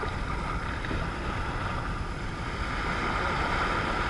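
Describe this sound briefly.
Small sea waves breaking and washing up a sandy beach.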